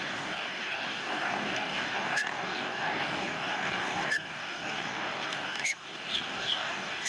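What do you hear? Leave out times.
Outdoor ambience: a steady hiss with short, high bird chirps scattered throughout.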